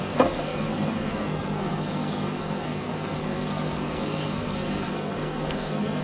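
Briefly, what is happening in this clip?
Industrial overlock sewing machine's motor humming steadily while the machine is not stitching, with a few light clicks.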